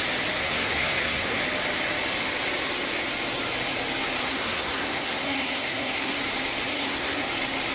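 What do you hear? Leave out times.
Band sawmill running steadily: its drive and spinning blade keep up an even, loud mechanical noise with a high hiss.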